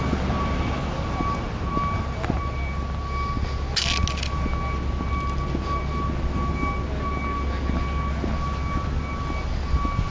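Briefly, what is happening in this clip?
Outdoor ambience with a steady high-pitched tone running through it over a low rumble.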